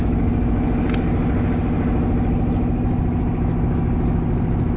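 Houseboat's inboard engine running steadily at an even speed as the boat cruises, a constant loud drone.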